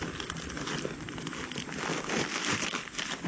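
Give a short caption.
Close, irregular crinkling and rustling of clothing and gear being handled.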